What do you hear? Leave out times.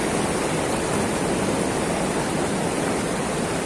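Steady rush of fast river water pouring over and below a concrete weir.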